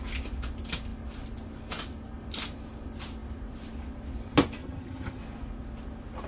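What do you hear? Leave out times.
Spice jar shaken over a metal mixing bowl: a quick run of short rattles and taps.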